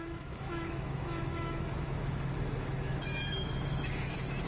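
Train pulling into a station: a steady low rumble, with a few short tones in the first two seconds and high-pitched squealing from about three seconds in.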